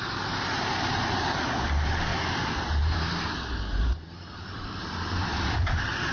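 Pickup truck engine revving with its tyres spinning in deep snow while it is pulled free of being stuck, with several low thumps.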